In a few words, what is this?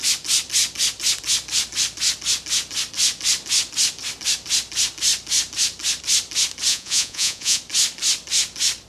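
spray bottle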